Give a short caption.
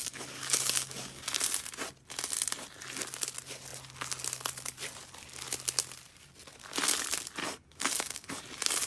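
Crunchy yellow glitter slime being stretched and squeezed by hand, crackling and crinkling.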